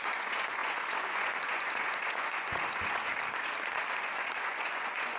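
Audience applauding: loud, dense, steady clapping from many hands.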